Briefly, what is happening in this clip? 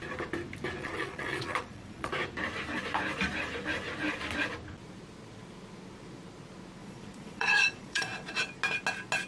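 Egg frying in sesame oil in a frying pan, sizzling loudly with spatula scrapes and knocks. Later a hiss swells as sauce is poured into the hot pan and stirred.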